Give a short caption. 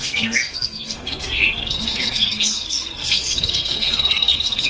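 Caged songbirds singing and chirping: a continual run of quick chirps and twitters, broken by several long trilled notes each held on one high pitch.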